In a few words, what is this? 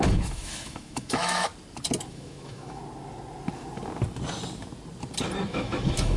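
car engine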